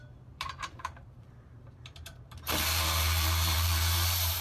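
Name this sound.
power ratchet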